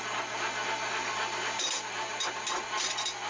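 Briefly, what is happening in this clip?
Electric meat grinder running.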